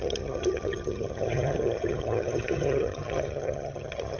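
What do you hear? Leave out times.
Underwater water noise through a submerged camera.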